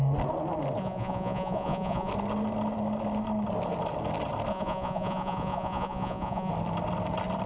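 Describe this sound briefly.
A 1.6-litre Opel Astra G rally car's four-cylinder engine heard from inside the cabin.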